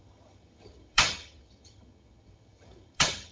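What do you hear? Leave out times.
Nine bo shuriken, Japanese straight throwing spikes thrown without spin, striking a target board one after another.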